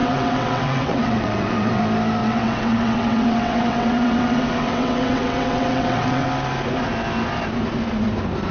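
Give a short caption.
Classic Mini race car's A-series engine, heard from inside the cabin, revving hard and pulling through the gears.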